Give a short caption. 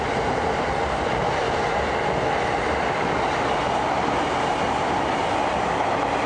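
E001 series Train Suite Shiki-shima passing through a station without stopping.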